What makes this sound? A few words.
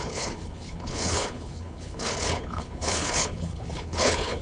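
camera push cable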